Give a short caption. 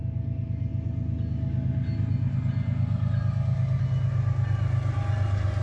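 BNSF diesel freight locomotives passing close by.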